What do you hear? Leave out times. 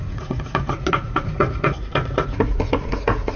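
Hand work on small cast-metal game parts.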